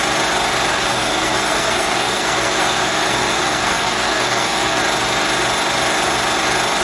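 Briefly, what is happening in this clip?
Film projector running.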